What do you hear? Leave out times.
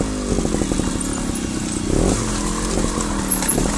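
Trials motorcycle engine ridden slowly over loose rocks, the revs rising and falling with the throttle.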